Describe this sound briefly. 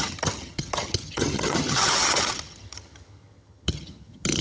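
Aerial fireworks firing from the ground in rapid volleys, many sharp bangs from the launches and bursts one after another.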